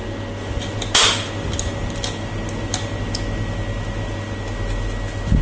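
A sharp click about half a second in, then a few light ticks, as small screws and a screwdriver are handled against a laptop's plastic bottom panel, with a couple of low knocks near the end as the screwdriver goes to a cover screw. A steady fan hum runs underneath.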